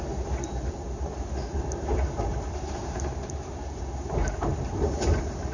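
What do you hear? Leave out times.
Railjet passenger train running, heard from inside the coach.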